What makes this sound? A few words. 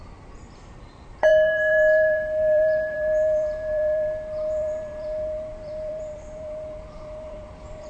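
bell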